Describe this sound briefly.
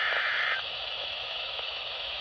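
NOAA Weather Radio emergency alert from a Midland weather radio's speaker.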